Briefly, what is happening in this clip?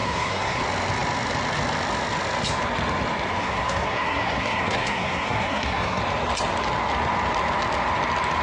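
H0 scale model train running along the layout track: a steady motor whine with scattered sharp clicks from the wheels on the rails.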